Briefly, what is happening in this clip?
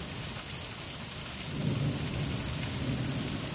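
Steady heavy rain hissing throughout.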